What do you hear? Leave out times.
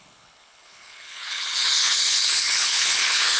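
Steam locomotive letting off steam.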